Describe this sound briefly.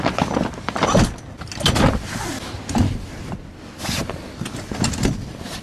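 Camping gear being set up by hand: a folding camp cot with a metal frame and a folding camp table, with fabric rustling and a string of sharp clicks and clacks as the frames are opened and snapped into place.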